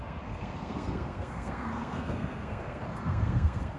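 Wind buffeting the microphone as a low, uneven rumble, with a stronger gust about three and a half seconds in, over faint background chatter.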